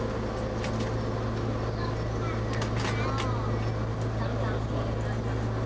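Diesel railcar's engine running steadily at idle, a constant low drone heard from the driver's cab, with a few faint clicks.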